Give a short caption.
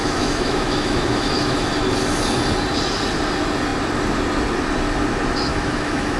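Passenger train running at speed, heard from inside the carriage.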